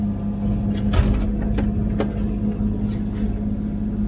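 Komatsu PC16 mini excavator's diesel engine running steadily, heard from the operator's cab, with a few short sharp knocks and clunks from the machine as its arm moves, the loudest about a second in.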